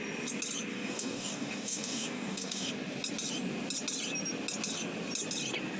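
Metal spatula scraping and stirring fried noodles in an iron wok, about two strokes a second, over steady sizzling and the rush of a high gas flame.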